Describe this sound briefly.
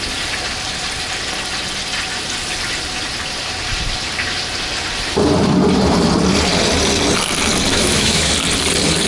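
Chicken drumsticks deep-frying in a pot of hot oil over a propane burner, a steady bubbling sizzle like light rain.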